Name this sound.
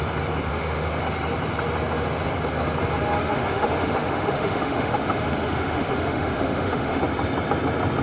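heavy machinery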